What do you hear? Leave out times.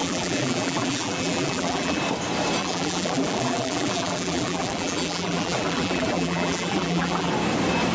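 Automatic hamburger flow-wrapping machine and its infeed conveyor running steadily: a continuous mechanical din with a low steady hum and light, irregular ticks.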